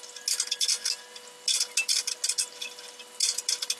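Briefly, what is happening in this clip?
A 10 mm wrench working loose the small steel bolts that hold the fuel tank on a small engine: runs of quick, light metallic clicks and clinks with short pauses between.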